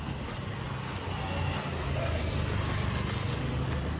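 A motor vehicle's engine passing close by on the street: a low hum that grows louder around the middle and then eases off slightly, over general street noise.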